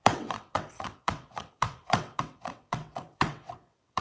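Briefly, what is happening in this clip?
Clear acrylic stamp block tapped over and over onto a plastic-cased stamp ink pad to ink a clear-mount stamp.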